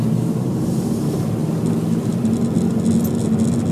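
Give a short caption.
Steady low drone of a Honda Civic 1.8 i-VTEC's four-cylinder engine and tyres, heard from inside the cabin as the car drives on. A faint light ticking and crackle rides high above it.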